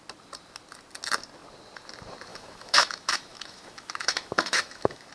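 Clear plastic film crinkling and crackling as it is handled and peeled back by hand, in an irregular run of short crackles, the loudest a little after two and a half seconds in.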